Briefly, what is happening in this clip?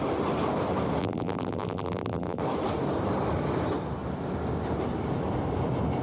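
CTA 5000-series rapid transit train running on elevated track, with a steady rumble of wheels on rail.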